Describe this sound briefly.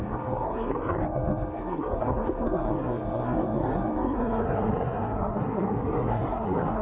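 Small breaking waves' whitewater rushing and splashing right against the microphone.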